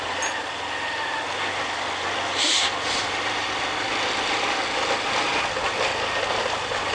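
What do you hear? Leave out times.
Small motorcycle engine running steadily while riding, with tyre noise on wet cobblestones.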